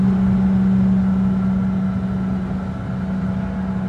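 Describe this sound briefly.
Spider ride's drive machinery humming steadily.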